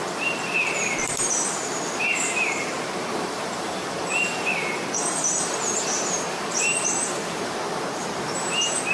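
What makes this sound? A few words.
birds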